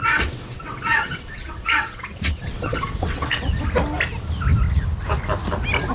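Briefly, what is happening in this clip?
Domestic fowl calling.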